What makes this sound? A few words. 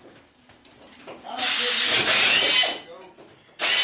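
air ratchet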